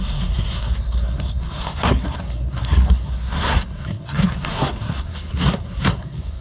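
Rotten, rusted-through car floor pan and its crumbling underseal being broken and pulled away by a gloved hand: irregular crunching and scraping with several sharp cracks in the second half.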